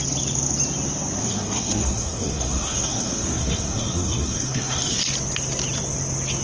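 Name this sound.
insects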